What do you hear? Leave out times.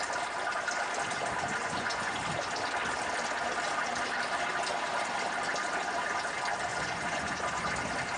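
Heavy rain from a thunderstorm falling steadily, a dense hiss of many small patters.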